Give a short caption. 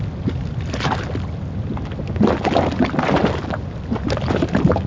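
Boiling mud pot.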